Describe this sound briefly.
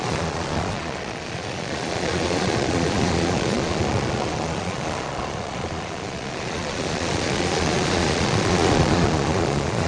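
Sea surf breaking on a beach.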